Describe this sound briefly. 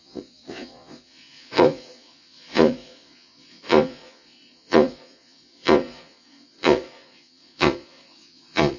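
Axe chopping into timber: a steady series of sharp wooden chops.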